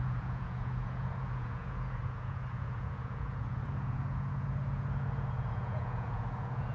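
A steady low engine hum holding one pitch, under a faint wash of outdoor noise.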